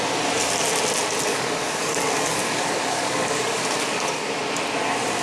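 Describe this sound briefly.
Philips Turbo Compact TC535 canister vacuum running steadily, a constant rush of air with a few faint clicks.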